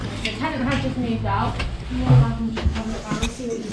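Indistinct, muffled voices, with rustling and a few sharp clicks from a hand-held phone camera being handled.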